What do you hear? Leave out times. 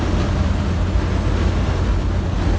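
Truck driving, heard from inside the cab.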